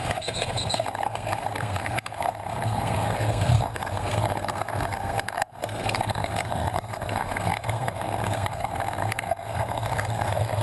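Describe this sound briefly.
Mountain bike riding over a dirt and gravel track, heard from a camera on a moving bike: a steady rumble of tyres on gravel and wind, with constant small rattles and knocks from the bike.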